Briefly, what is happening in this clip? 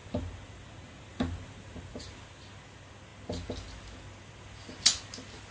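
Hands handling a small thin plastic tray on a table.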